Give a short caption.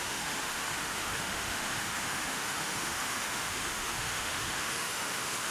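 Heavy rain pouring steadily onto a paved yard, an even, unbroken hiss.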